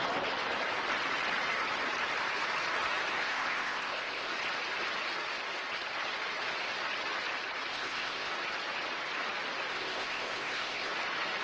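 Sitcom studio audience applause at the close of the episode: dense, even clapping that holds steady, without a break.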